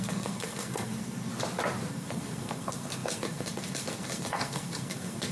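A small glass nail polish bottle being shaken by hand to mix in added drops of colour: a faint run of irregular light clicks, several a second.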